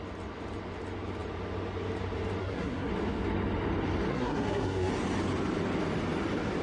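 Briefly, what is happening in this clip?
EP07 electric locomotive and its passenger coaches running past along the platform.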